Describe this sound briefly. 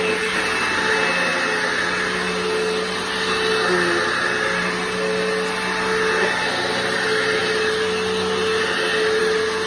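1997 Dirt Devil Swivel Glide upright vacuum cleaner running on a rug, a steady motor whine over a constant rush of air.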